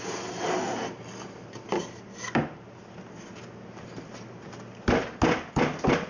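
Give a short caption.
A flat piece of wood rubbed in repeated strokes across a vinyl liner, smoothing it into place.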